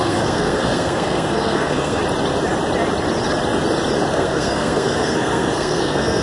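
Steady rushing of flowing floodwater, a continuous even noise that does not change.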